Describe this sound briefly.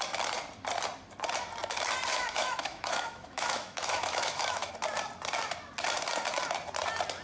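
Coconut-shell stilts (half shells held on strings) clacking on paving blocks under several walkers at once: a dense, irregular clatter of hard knocks.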